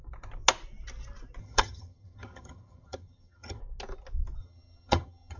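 A screwdriver and the plastic and metal parts of an all-in-one PC's screen assembly being handled, making irregular light clicks and taps. Two sharp clicks come within the first two seconds, and another comes about five seconds in.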